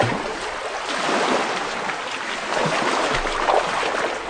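Small waves washing gently on a sandy shore, with a few soft footsteps in the sand.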